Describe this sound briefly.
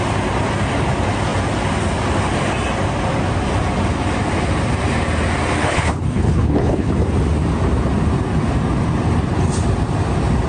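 Caterpillar 352F hydraulic excavator's diesel engine running under load, a steady heavy mechanical rumble.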